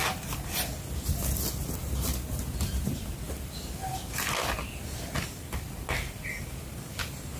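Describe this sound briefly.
Clear plastic sticker packs and a thin plastic blister tray being handled: scattered crinkles, light taps and clicks.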